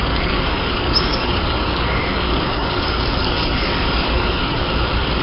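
Steady outdoor background hiss with a low hum, and a few faint, short high-pitched chirps from small birds or insects about a second in, again around the middle and near the end.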